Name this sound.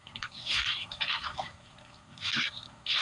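footsteps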